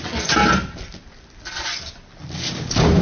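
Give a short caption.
Scattered light clanks and knocks from a small steel car trailer being handled and dragged for hitching.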